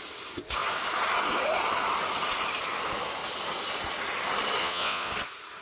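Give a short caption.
Homebuilt CNC plasma cutter's torch cutting steel plate: a steady harsh hiss of the arc and compressed air.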